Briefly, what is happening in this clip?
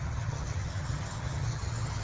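Light wind rumbling on the microphone, a steady low rumble under a faint even outdoor hiss, with a few tiny ticks.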